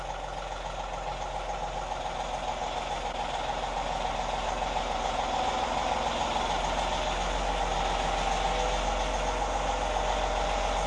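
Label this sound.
tractor engine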